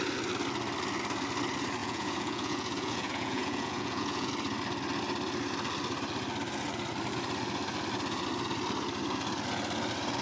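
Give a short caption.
Small engine of a walk-behind power tiller running steadily while its front reaper attachment cuts standing wheat.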